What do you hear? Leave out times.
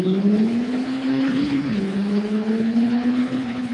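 A racing engine accelerating.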